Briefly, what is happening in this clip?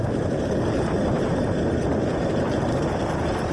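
Motorcycle running at a steady pace: a dense, even rumble with no clear rise or fall in pitch.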